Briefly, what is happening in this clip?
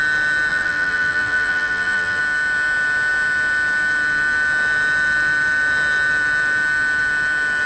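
Bixler 1.1's 2620 1900kv brushless outrunner motor and propeller running at cruise, heard from the onboard camera as a loud, steady high whine.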